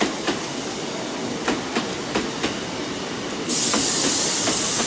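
Two coupled Class 150 Sprinter diesel multiple units running into the station, their wheels clicking irregularly over rail joints and pointwork. A steady high hiss starts suddenly about three and a half seconds in.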